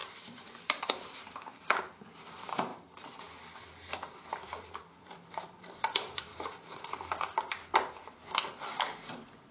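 Sheet of 80 g/m² office paper being creased and shaped by hand: irregular crinkling and rustling with scattered small snaps as the folds are pressed.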